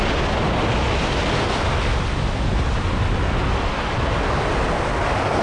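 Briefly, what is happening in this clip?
Small ocean waves breaking and washing up a sandy beach, a steady wash of surf, with wind buffeting the microphone.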